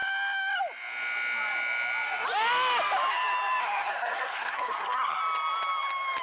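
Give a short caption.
Basketball dribbled on a gym's hardwood floor under spectators' shouting.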